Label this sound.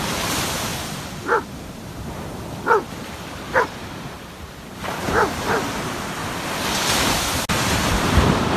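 dog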